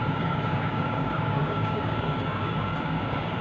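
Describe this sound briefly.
Steady mechanical hum and rushing noise with a constant high-pitched tone.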